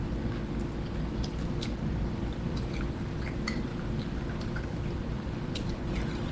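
A person eating from a takeout carton with a metal fork: chewing, with scattered small clicks, over a steady low hum.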